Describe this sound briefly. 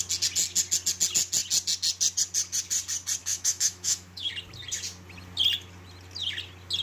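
Budgerigar hen and chicks chirping in the nest pot.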